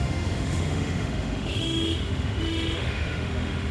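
Steady low rumble of a vehicle engine running, with two short high-pitched horn beeps a little under a second apart, about two and three seconds in.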